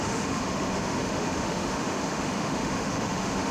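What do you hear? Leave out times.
Vehicle engine idling steadily.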